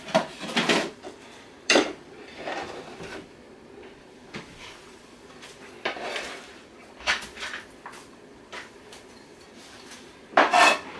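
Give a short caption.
Kitchen dishes and utensils being handled on a counter: scattered knocks, clinks and scrapes.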